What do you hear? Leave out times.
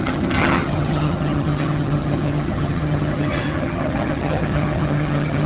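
Engine of a Cometto girder transporter running steadily, a low, even drone.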